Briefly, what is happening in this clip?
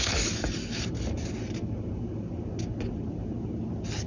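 Handling noise of a plastic unlock-chip carrier card: scattered small clicks and rubs.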